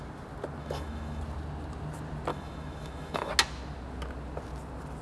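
Scattered light clicks and taps from handling the plastic air intake pipe and tightening its hose clamp with a hand tool, the loudest cluster about three and a half seconds in, over a steady low background hum.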